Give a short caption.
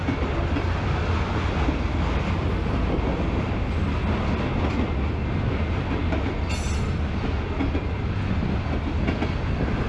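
Freight train of covered hopper cars rolling past close by at speed: a steady, loud rumble and clatter of steel wheels on the rails, with a few brief high-pitched wheel squeals.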